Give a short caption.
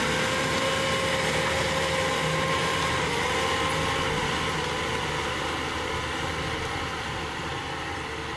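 John Deere farm tractor's diesel engine working under load as it pulls a disc harrow through the soil, with a slightly wavering pitch.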